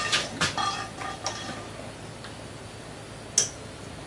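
A few faint, light clicks and taps from hands placing pecan halves onto brownie batter in a foil pan: several in the first second and a half, one sharper click near the end, otherwise a quiet room.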